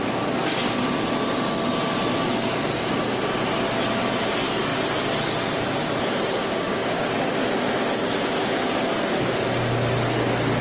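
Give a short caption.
Spray gun laying down black ground coat.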